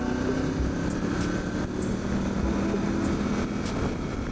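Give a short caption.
Motorcycle engine running under way.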